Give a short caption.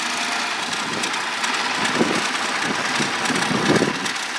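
A long-tail boat's large, exposed turbocharged engine running.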